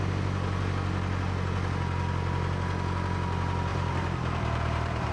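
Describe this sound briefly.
Farm tractor engine starting up and running steadily, its engine speed shifting a few times as the tractor is driven and its front forks move a load.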